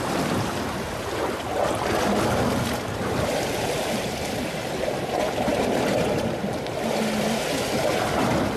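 Calm seawater lapping and washing, a steady wash with a few louder swells.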